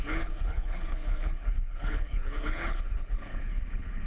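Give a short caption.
Kawasaki KX65's 65 cc two-stroke single-cylinder engine heard from onboard, revving up again and again as the bike accelerates.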